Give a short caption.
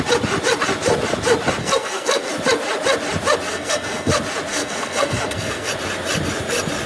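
Wooden-framed bow saw with a narrow blade cutting down through a block of wood by hand, in steady, rapid back-and-forth strokes, each stroke a rasp of teeth in the kerf.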